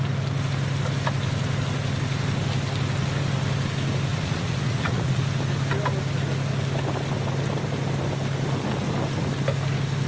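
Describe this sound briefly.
Fishing trawler's engine running with a steady low hum under a constant hiss of rain.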